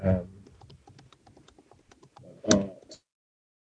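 Light, irregular typing on a computer keyboard, with two short wordless vocal sounds, one near the start and one nearer the end. The sound cuts out completely a little after three seconds in.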